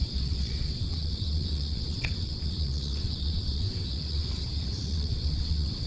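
Crickets singing steadily, high-pitched, over a constant low rumble, with one short high tick about two seconds in.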